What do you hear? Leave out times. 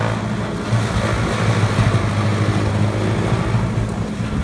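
Chaff cutter (forage chopper) running under load while dry corn stalks are fed in and chopped, its blower throwing the chaff out the discharge spout: a steady low machine hum under a rushing, uneven chopping and blowing noise.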